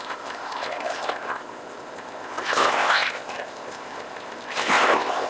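Rushing water noise, like waves, swelling and fading about every two seconds over a steady hiss.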